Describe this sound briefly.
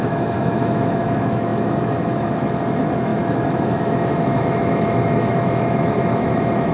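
Outdoor unit of a Gree Soyal 12,000 BTU split air conditioner running: a steady rushing fan and compressor noise with a few faint, steady whining tones over it.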